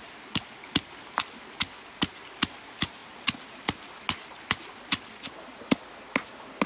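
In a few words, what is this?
mortar and pestle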